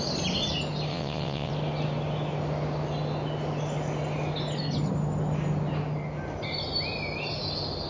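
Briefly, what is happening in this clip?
Wild songbirds singing and chirping, several overlapping.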